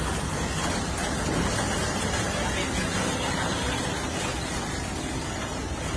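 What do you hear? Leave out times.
A long, loud hissing from the glass-sided car-delivery truck.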